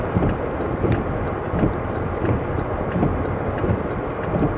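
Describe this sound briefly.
Road noise inside a moving car's cabin.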